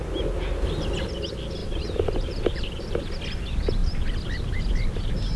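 Small birds chirping and twittering in quick, busy calls, starting about a second in and continuing, over a steady low rumble.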